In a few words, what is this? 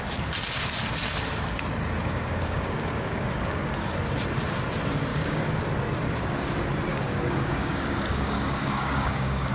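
grass rustling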